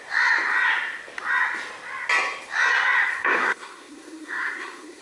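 Crows cawing repeatedly, about six short harsh calls.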